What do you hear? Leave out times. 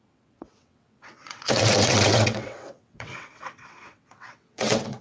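Electric motor and mechanism of a LEGO Technic dual water pump model running with a fast, steady mechanical clatter and buzz.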